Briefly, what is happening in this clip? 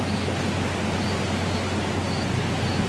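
Steady outdoor background noise with a low hum, with faint high chirps repeating through it.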